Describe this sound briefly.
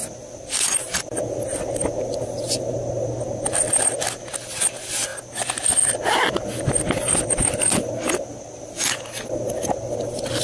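Hands squeezing and working a soft rubbery toy pouch: irregular clusters of sharp crinkling, crackling and scraping handling noises, some loud, others faint.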